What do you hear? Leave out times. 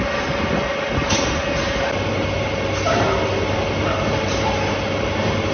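Large twist drill on a drill press boring into a solid steel billet: a continuous metal-cutting noise with a steady squeal and scattered clicks of chips.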